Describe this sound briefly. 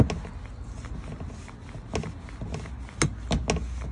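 Hand handling and unscrewing the top of a Kore bicycle dropper post: a handful of sharp clicks and knocks from the parts.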